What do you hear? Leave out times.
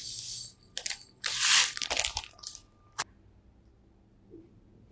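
Plastic packet crinkling as black sesame seeds are poured from it.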